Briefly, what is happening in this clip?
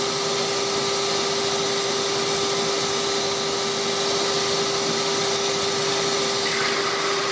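Delta wood lathe running steadily with a constant motor hum.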